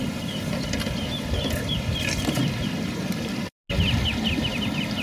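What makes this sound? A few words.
bird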